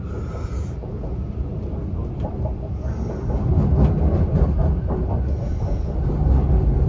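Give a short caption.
Inside an MTR Kwun Tong Line C-train car pulling out of a station and running along the elevated line.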